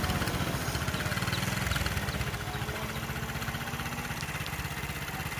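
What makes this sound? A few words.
vehicle engine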